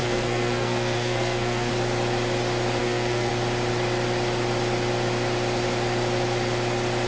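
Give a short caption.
Hydroelectric power plant turbine running steadily: an unchanging deep hum with several constant higher tones over an even hiss.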